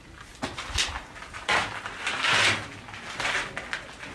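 Footsteps crunching, about one step a second, with a couple of sharp clicks among them.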